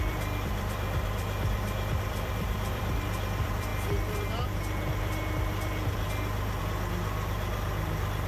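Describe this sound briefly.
Semi truck's diesel engine idling steadily, its air system filling the newly fitted cab air bag.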